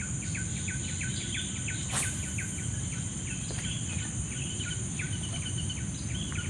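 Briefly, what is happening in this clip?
Lakeside outdoor ambience.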